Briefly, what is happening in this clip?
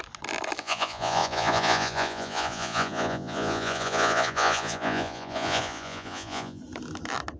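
Clear plastic blister pack of a die-cast toy car crackling and scraping as it is peeled and torn away from its cardboard backing card.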